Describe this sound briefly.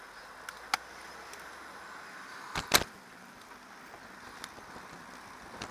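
Steady wind and road noise from a road bicycle ridden in a group, with passing motor traffic.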